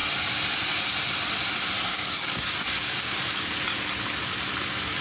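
Loud steady hiss and bubbling as oily sautéed bagoong is poured into a pot of boiling broth, fading slightly toward the end, over the drone of a running kitchen range hood fan.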